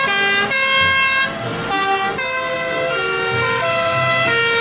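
Fire engines' warning horns sounding together, their reedy tones stepping up and down in pitch every half second or so, as a convoy of fire trucks runs on an emergency call.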